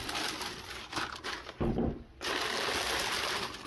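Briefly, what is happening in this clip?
Tissue wrapping paper in a sneaker box rustling and crinkling as hands move it about.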